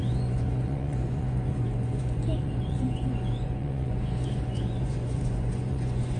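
Steady low hum throughout, with a few faint, high, short bird chirps between about two and a half and four and a half seconds in.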